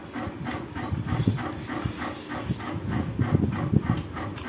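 Close-miked, open-mouthed chewing and lip smacking as a man eats a mouthful of rice and pork trotter, with steady wet chews at about four a second.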